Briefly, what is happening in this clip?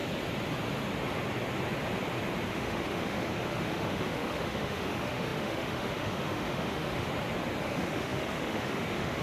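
Steady rush of a waterfall and a rocky mountain stream.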